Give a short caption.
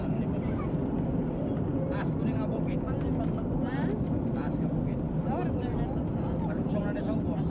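Steady running noise of a moving road vehicle heard from on board, engine and road noise together, with voices talking over it at intervals.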